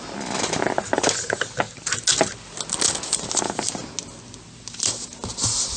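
Hands handling a long, thin cardboard box on a tabletop: scattered light taps, scrapes and rustles, with a sharper click about five seconds in.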